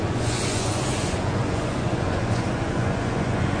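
2011 Buick Regal's 2.4-litre four-cylinder engine idling steadily, heard from inside the cabin as a low even hum. A faint brief hiss comes about half a second in.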